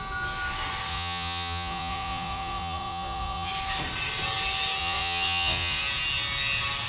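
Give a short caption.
Peerless VB-1820XL vertical band saw running, with a steady whine.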